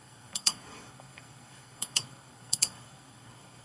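Computer mouse button clicking: three quick double clicks, each a press and release, about half a second in, two seconds in and near three seconds in, over near silence.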